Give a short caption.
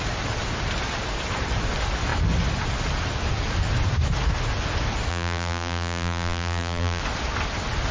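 Steady heavy rain beating on a motor grader's cab roof and windows, heard from inside the cab.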